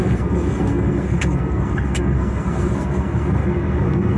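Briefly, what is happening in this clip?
Steady low road-and-engine rumble inside the cabin of a car cruising at highway speed.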